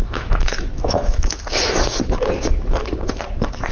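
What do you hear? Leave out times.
Close-miked chewing of a crispy flatbread topped with meat floss and seaweed.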